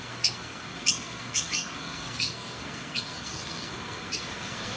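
Small birds chirping: a string of short, sharp chirps, each falling quickly in pitch, coming one or two a second at irregular intervals over a low background hum.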